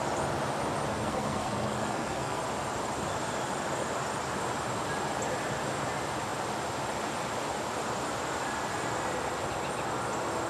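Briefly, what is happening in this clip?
Steady high insect trill held on one pitch with a faint fast pulse, over a quiet outdoor hiss.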